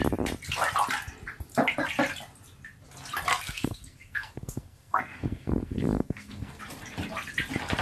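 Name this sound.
water splashing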